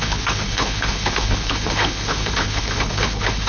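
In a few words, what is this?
horse carriage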